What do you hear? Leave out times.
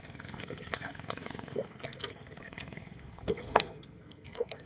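Water splashing and dripping as wet mesh fishing nets are hauled out of the lake over the side of a wooden boat.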